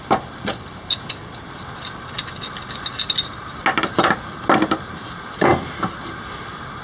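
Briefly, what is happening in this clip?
Scattered knocks and clinks of metal parts being handled: a cracked, rusty steel strap from a pedal boat's paddle-wheel bearing holder and its nuts and bolts.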